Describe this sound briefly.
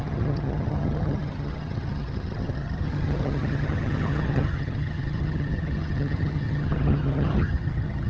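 Wind rushing over the camera's microphone in flight, a steady rush that swells and drops in gusts, with a faint steady high tone under it.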